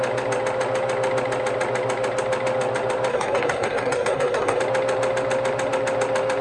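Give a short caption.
Electric sewing machine stitching a seam at an even speed, run with light pressure on the foot pedal: a steady motor hum with rapid, regular needle ticking.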